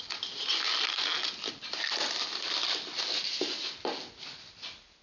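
Irregular rustling and crinkling with a few light clicks and knocks as a hand handles soft yeast dough in a ceramic bowl, dying away about a second before the end.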